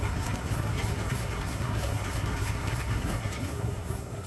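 Shock absorber dynamometer cycling a repaired Bilstein DampTronic Sky adaptive damper through its final high-speed test stroke: a steady low mechanical drone that eases off near the end as the test stops.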